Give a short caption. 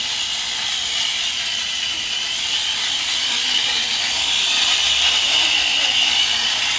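Syma X1 toy quadcopter's four small motors and propellers whining in flight, the pitch wavering up and down.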